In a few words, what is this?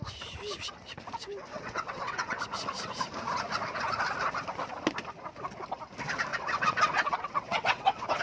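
chicken flock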